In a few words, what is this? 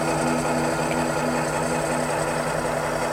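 model locomotive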